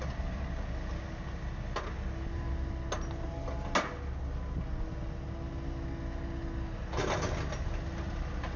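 Komatsu PC138US-10 excavator's diesel engine running steadily at idle, with the machine standing still. A few sharp clicks are heard, the loudest about three and a half seconds in.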